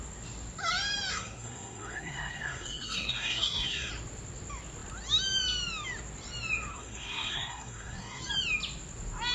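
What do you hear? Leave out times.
Kittens meowing over and over.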